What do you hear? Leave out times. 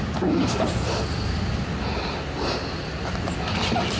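Young Cavoodle puppies making short whines and whimpers.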